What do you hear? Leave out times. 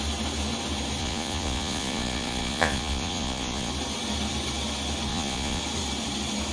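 Coleman 533 dual-fuel pressurized stove burning with a steady rushing roar.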